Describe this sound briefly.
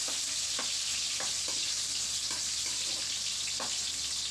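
Ingredients sizzling in hot oil in a wok. The sizzle is loud and slowly dies down. A metal spatula taps and scrapes against the wok now and then.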